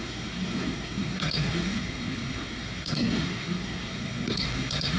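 A handful of sharp computer pointer clicks, several in quick double pairs, starting about a second in, over faint room tone. They come as links in a web browser are clicked and a right-click menu is opened.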